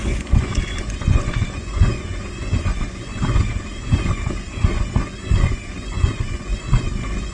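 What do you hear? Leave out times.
Hotpoint front-loading washing machine running its spin cycle with its pressure switch removed, so the drum is full of water and suds: heavy, irregular churning and sloshing of water and foam.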